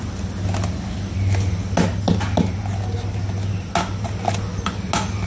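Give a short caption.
Hands handling small plastic toy pieces, setting them down and fitting them together: scattered sharp clicks and taps in small clusters over a steady low hum.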